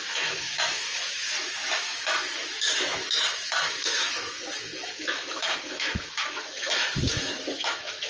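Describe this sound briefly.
A spoon stirring broccoli in a small saucepan, clinking and scraping irregularly against the pot, over a steady sizzle of the broccoli cooking in butter.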